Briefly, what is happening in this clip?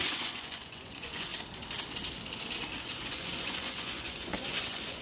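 Empty wire shopping cart rattling steadily as it is pushed over pavement, its metal basket and casters clattering.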